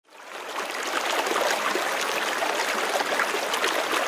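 Flowing water, a babbling stream, fading in over about a second and then running steadily.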